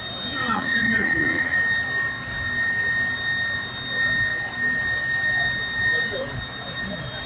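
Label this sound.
alarm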